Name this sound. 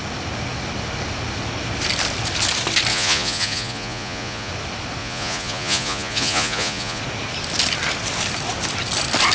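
dog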